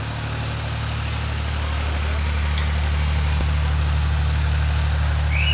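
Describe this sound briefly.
Steady low machine hum, slowly getting louder.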